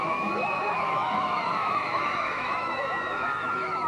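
A crowd of teenagers shouting and cheering a tug-of-war pull, with long high-pitched screams over many overlapping voices.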